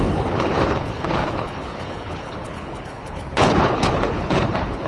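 Rumble of brick high-rise towers collapsing in a demolition implosion. It eases off, then a sudden louder crash comes about three and a half seconds in, followed by rough crackling as debris comes down.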